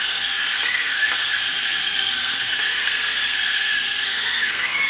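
The four tiny brushed motors and propellers of an Eachine micro quadcopter whining steadily in flight. The pitch wavers slightly as the motors correct.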